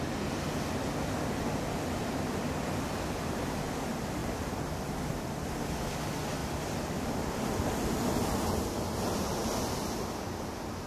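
Ocean surf breaking and whitewater rushing in a continuous wash of noise, swelling for a couple of seconds about seven and a half seconds in.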